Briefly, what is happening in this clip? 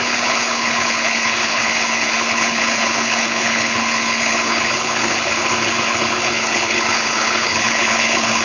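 Electric mixer-grinder running steadily, its blades grinding raw mango, mint and green chilli with a little water into chutney.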